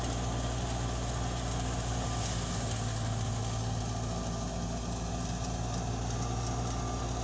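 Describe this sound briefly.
Tractor-driven wheat thresher running steadily: the Belarus 510 tractor's diesel engine drones under load together with the whirring threshing drum, a constant mechanical hum.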